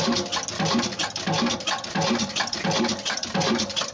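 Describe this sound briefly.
Old Ruston Hornsby 26 hp horizontal diesel engine running steadily, with a fast, even mechanical clatter.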